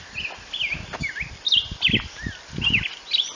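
A songbird singing a rapid series of short, slurred whistled notes. Beneath it, a run of low thumps, loudest in the middle.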